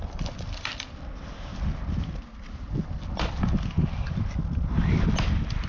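Dry wooden branches snapping as they are broken up by hand for firewood: a handful of sharp, separate cracks a second or two apart.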